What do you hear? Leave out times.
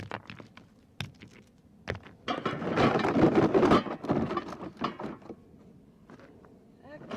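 Cast iron waffle iron parts being set down and shifted in a plastic tub: a series of knocks and clunks.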